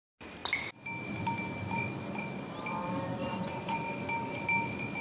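Insects chirping steadily, a high chirp repeating about three times a second over a faint outdoor hiss, starting after a short click about a second in.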